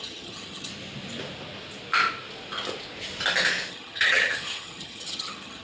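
Two sharp clinks of hard objects, about one and a half seconds in and again about three and a half seconds in, with fainter clatter between them.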